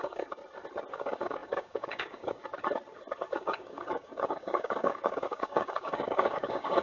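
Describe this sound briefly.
Don Pedro vacuum coffee maker bubbling as hot water and steam are forced up from the lower pot through the bed of ground coffee in the glass bowl.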